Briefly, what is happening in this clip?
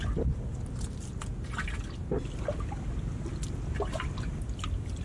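Shallow muddy water trickling and dripping with many small irregular splashes, as a fish moves in the water of a mud fish trap.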